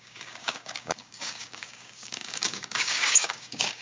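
Parcel packaging being opened by hand: a run of crinkles, scrapes and clicks as tape and cardboard are cut with a pocket knife. About three seconds in comes a louder tearing rip as a paper mailing envelope is torn open.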